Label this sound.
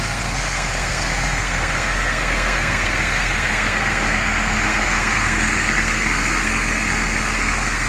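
tractor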